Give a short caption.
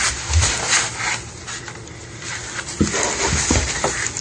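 A cat moving about inside a cardboard box: scratching and rubbing on the cardboard, with a few soft bumps now and then.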